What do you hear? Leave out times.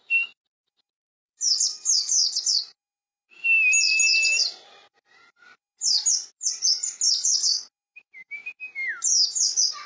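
Caged white-eye (pleci dakun) singing: repeated short bursts of high, rapid twittering, with brief whistled notes, some of them falling, in between.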